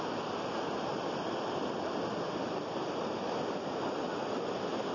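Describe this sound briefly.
Lake water pouring over a concrete weir and churning white down the channel below: a steady rushing of water.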